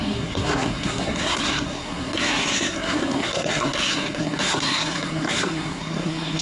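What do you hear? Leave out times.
A liquid is poured and stirred in a metal cooking pot, with a spoon knocking and clinking against the pot several times, over a steady low hum.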